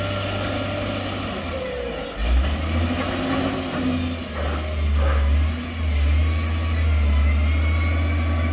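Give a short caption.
Heavy diesel engines of dump trucks and a wheel loader running, revving up and easing off in uneven surges, with a few short knocks.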